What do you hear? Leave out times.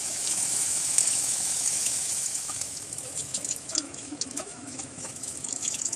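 Chicken crispy roll deep-frying in hot oil in a karahi.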